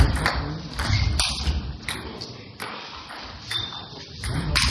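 Table tennis ball clicking off the bats and table in quick succession during a rally, the clicks thinning out after about two seconds as the point ends, with a few scattered taps later.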